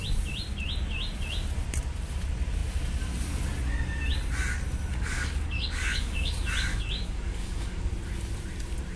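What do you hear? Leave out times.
Birds calling outdoors: a small bird repeats quick rising notes in runs of four or five, with other fainter calls between them, over a steady low rumble.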